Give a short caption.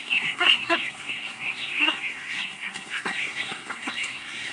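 A flock of ducklings peeping without pause: many short, high calls overlapping, with a few louder ones standing out.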